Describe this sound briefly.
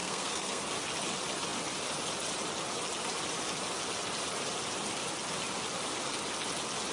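Heavy rain falling steadily, an even hiss of drops with no break.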